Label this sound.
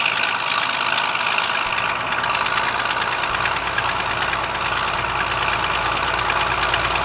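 tractor engine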